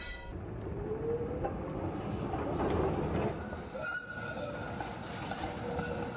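Tram running on its rails, its wheels rumbling, with steel-wheel squeal as drawn-out tones: one rising about half a second in, another held steady over the second half.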